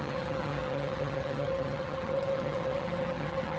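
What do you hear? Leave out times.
Outdoor tornado warning siren sounding one steady tone over a low rumbling noise.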